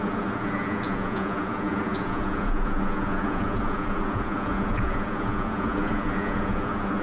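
Computer mouse button clicks, a dozen or so sharp, light clicks at uneven intervals, over a steady low electrical hum, with a brief low bump about two and a half seconds in.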